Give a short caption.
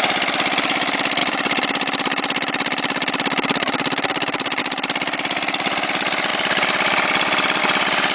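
A 6.5 HP Tecumseh OHV single-cylinder four-stroke engine on a mini bike, idling steadily through a straight pipe. Its level dips slightly a couple of times.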